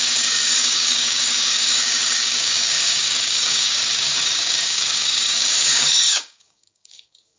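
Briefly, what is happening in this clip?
Power drill spinning a brass wire wheel brush against the rusted steel jaws of a side cutter, scrubbing off the rust.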